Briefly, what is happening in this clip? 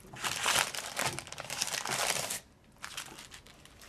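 Crisp paper burger wrappers crinkling as they are handled, unfolded and peeled back, in several spells of rustling with short pauses between.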